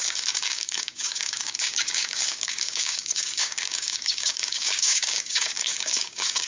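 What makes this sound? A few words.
card pack wrapper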